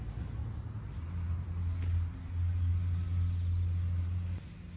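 A motor vehicle engine running steadily as a low hum that swells about half a second in and drops off sharply near the end. A faint knock about one and a half seconds in.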